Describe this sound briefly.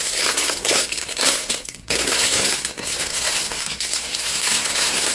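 Clear plastic packaging of diamond-painting drill bags crinkling irregularly as it is opened and the small zip bags of drills are pulled out.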